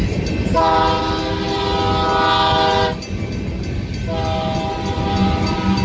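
Freight train of covered hopper cars rumbling past on the rails while the lead Union Pacific SD70M's air horn sounds two long blasts. The first starts about half a second in, the second a little over a second after the first ends.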